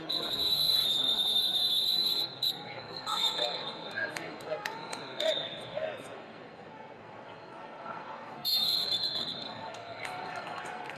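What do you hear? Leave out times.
Referee whistles echoing in a large hall.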